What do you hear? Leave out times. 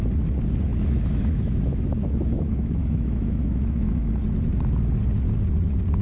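Steady low rumble of a truck driving slowly over dirt farm tracks, picked up by a camera riding on its hood, with wind buffeting the microphone.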